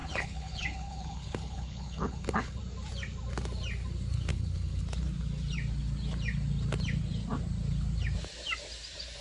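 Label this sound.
chicken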